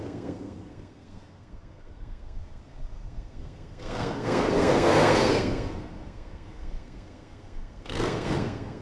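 Two cruiser motorcycles riding past close by, their engines swelling to a loud peak about four and a half seconds in and then fading. A shorter rush of noise follows near the end, over a low steady rumble of street traffic.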